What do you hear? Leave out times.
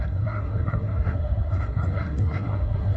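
A flock of geese honking continually, many short overlapping calls, over a steady low rumble.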